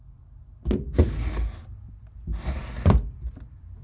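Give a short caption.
A few knocks and thuds over a low rumble, with two short rushes of noise.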